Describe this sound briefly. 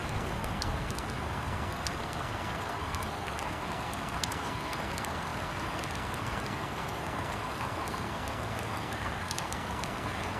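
Steady rain falling.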